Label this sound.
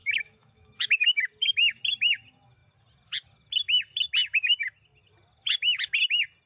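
bulbul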